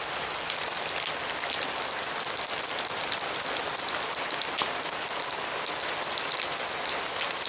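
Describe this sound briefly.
Steady rain falling, with many small, sharp drop hits.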